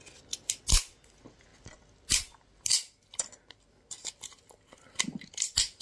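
Plastic casing of a small mechanical relay cracking and snapping as it is nipped and broken off with side cutters. There are several sharp snaps at irregular intervals, the loudest about half a second in.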